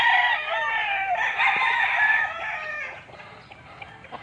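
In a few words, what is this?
rooster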